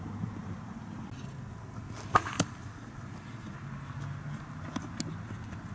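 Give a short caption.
Baseball infield practice.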